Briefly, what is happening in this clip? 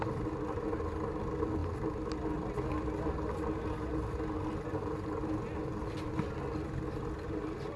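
Ambience of a busy walkway.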